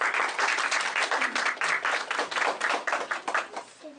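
Small audience applauding with a dense run of hand claps that thins out and dies away near the end.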